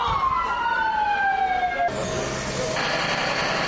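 Emergency vehicle siren wailing, its pitch sliding steadily down for about two seconds, then breaking off at a cut into a loud, steady rushing noise of the street scene.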